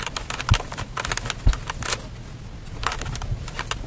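Steam iron being set down and moved over a cotton napkin on a small padded ironing board, with hands handling the fabric: scattered light clicks and rustles and a few low thumps, two of them about a second apart.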